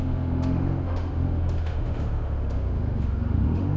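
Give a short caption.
Yamaha TMAX 560's parallel-twin engine through a Termignoni titanium full exhaust, pulling hard under acceleration with a crunchy note.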